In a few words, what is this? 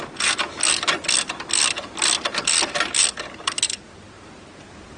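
ratchet wrench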